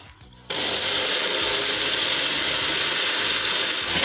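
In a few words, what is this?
blender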